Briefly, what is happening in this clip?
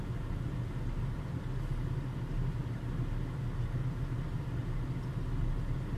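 Steady low drone inside a car's cabin while the car sits stopped with its engine idling.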